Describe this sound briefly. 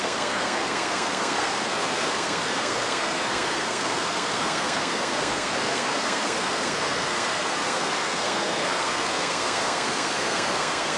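Steady rushing of a flooded mountain river in spate.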